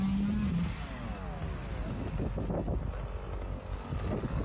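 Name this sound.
engine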